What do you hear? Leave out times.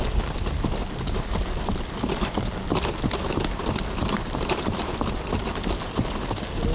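Paint horse walking on a dirt woodland trail, its hooves clip-clopping in an uneven stream of soft thuds and clicks.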